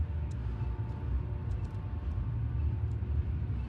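Low, steady rumble of city street traffic. From about a second in, the faint hum of a vehicle engine runs over it.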